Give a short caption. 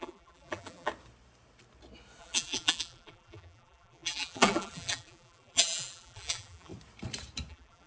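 Hand tools and small metal parts clicking and knocking against an aluminium machine housing as it is worked on by hand, with a screwdriver turning a screw.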